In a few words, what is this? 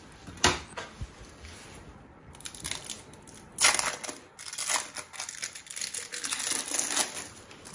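packaging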